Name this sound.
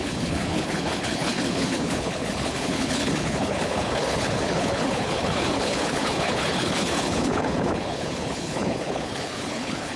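freight train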